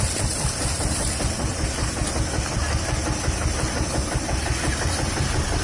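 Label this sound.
tractor engine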